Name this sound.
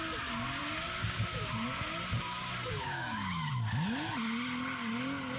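drift car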